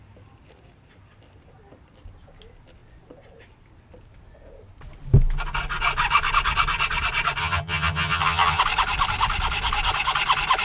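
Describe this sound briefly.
A metal-framed hand saw cutting into a block of timber held in a vise: a steady rasp of back-and-forth strokes.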